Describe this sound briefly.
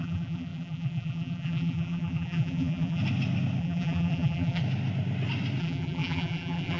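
Pakistan Railways HBU-20 diesel-electric locomotive running under power at notch 6, its engine drone growing steadily louder as it approaches.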